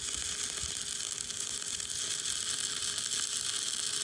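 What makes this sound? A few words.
welding arc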